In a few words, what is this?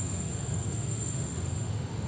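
insect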